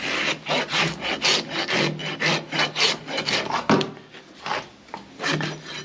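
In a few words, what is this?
hoof rasp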